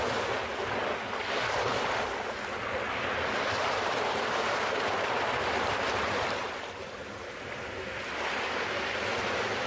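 Small sea waves washing onto a sandy shore and drawing back, swelling and easing every few seconds.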